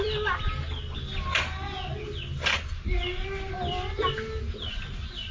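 Chickens clucking, with many short falling calls throughout, and two sharp knocks about a second apart near the middle.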